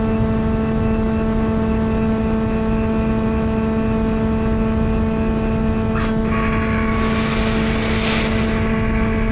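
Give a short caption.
HP Scanjet G4050 flatbed scanner working through a scan: a faint, steady hum of several fixed tones from its carriage motor.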